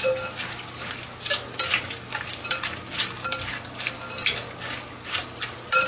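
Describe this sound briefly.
Sharp clinks and taps of small ceramic dishes set down on a countertop and touching a glass mixing bowl, scattered through with no steady rhythm.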